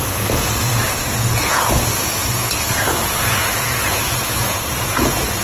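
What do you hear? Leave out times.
Mawa (khoya) sizzling as it is roasted and stirred in a heavy kadhai, frying in the ghee it has started to release. A spatula scrapes and taps against the pan a few times.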